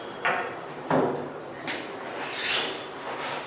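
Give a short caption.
A few sharp knocks and rubbing, scraping noises.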